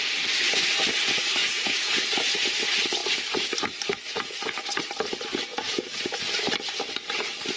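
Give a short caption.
Pork rib pieces sizzling in olive oil in an aluminium pot.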